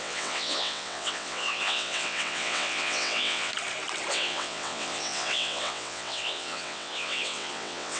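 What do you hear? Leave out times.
Riverside ambience: birds chirping and trilling over running water, with scattered small clicks and splashes.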